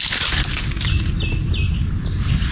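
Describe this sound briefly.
Irregular crunching, crackling and crinkling of dry debris and plastic litter being picked through by hand and underfoot.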